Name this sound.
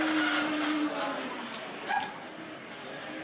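delivery robot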